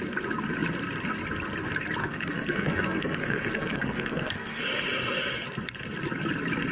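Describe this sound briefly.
Underwater audio from a dive camera: a steady muffled rush of water.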